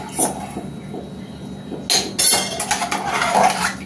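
Steel spoon clinking and scraping against the inside of an aluminium pressure cooker as sambar is stirred, with two sharp knocks about two seconds in.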